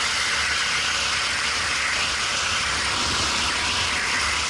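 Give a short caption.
Racing kart engine running, picked up by a helmet-mounted camera, under a steady loud rushing noise.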